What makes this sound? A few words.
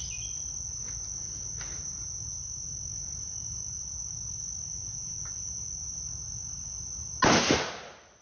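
rifle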